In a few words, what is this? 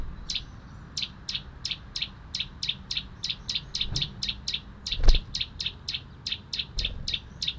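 songbird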